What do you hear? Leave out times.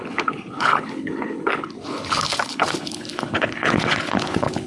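Irregular handling noise on a small fishing boat: scrapes, knocks and crackles as a longline and its catch are hauled aboard by hand.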